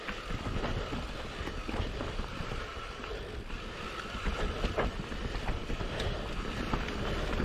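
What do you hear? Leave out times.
Mountain bike riding down a loose, rough trail: a continuous rolling, rattling noise from the tyres and bike, with frequent irregular knocks as it hits bumps.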